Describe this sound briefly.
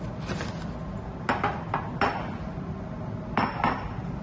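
Kitchen dishes and utensils knocking and clinking.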